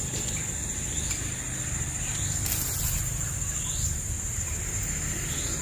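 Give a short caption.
Field ambience of an insect trilling steadily on one high note, with scattered short bird chirps and a low rumble on the microphone.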